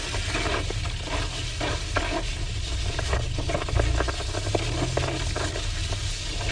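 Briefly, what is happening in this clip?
Wind buffeting an outdoor microphone: a steady low rumble under a continuous crackle, with many short scuffs and clicks scattered through it.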